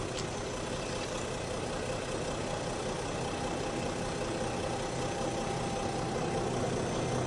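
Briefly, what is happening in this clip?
Mercedes OM642 3.0-litre V6 turbodiesel idling steadily.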